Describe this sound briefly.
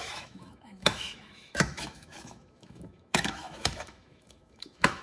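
Metal serving spoon stirring chunks of chicken, carrot and potato in a square copper-coloured nonstick pan. About nine irregular knocks and scrapes of spoon against pan, with wet shuffling of the food between them.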